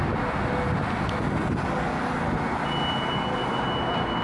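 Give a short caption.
Steady vehicle noise, a continuous low hum with a few small knocks.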